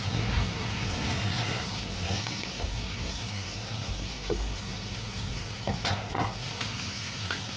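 Chopped scallions sizzling as they are stir-fried in a wok, with a metal spatula scraping and knocking against the pan a few times around six and seven seconds in. The sizzle cuts off abruptly just before the end.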